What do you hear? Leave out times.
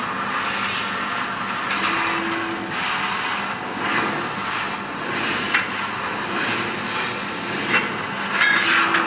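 1000 W fiber laser tube cutter working on 1 mm stainless steel square tube.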